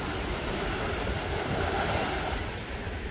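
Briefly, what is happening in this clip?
Small ocean waves breaking on the beach and washing up the sand, with wind buffeting the microphone.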